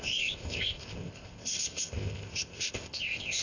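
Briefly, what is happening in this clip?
Budgerigars chirping: short, sharp calls recurring irregularly, sometimes in quick clusters, over a low background rumble.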